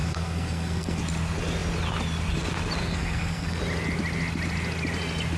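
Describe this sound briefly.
Hoofbeats of a horse cantering on a sand arena and over jumps, scattered dull knocks with a few louder ones, over a steady low hum.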